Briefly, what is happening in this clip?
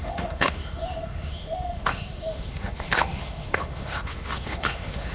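Outdoor birdsong, with one bird repeating a short chirping call many times over.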